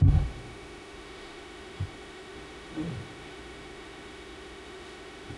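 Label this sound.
electrical hum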